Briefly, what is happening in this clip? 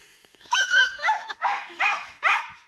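Siberian husky barking and yowling in about a dozen short calls that rise and fall in pitch, with brief pauses between them: an angry, frustrated husky that cannot find its way out of the enclosure.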